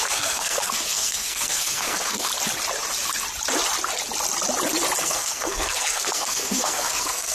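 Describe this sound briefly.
Water trickling over stones in a shallow stream, with a few brief low thumps.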